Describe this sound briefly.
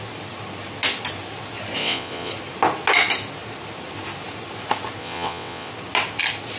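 Small spice bowls and dishes clinking and knocking as they are handled and set down on the countertop.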